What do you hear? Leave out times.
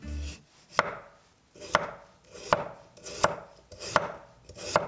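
Chef's knife slicing a peeled raw potato on an end-grain wooden cutting board.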